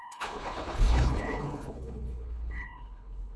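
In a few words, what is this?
car engine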